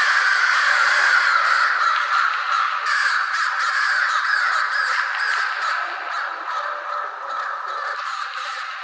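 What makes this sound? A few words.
birds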